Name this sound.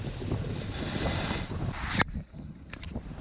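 sailboat rigging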